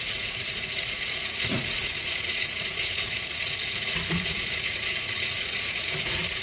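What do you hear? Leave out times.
Sauce sizzling steadily in a hot pot on the stove, with three knocks of a spoon against the pot.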